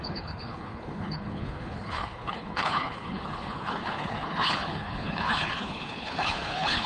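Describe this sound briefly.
Arrma Felony RC car with twin electric motors driving on asphalt.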